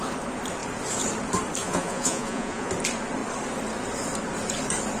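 Mukbang eating sounds: chewing and mouth smacking as rice and egg curry are eaten by hand. A few light clicks of a serving spoon and fingers on steel plates and a steel bowl come through.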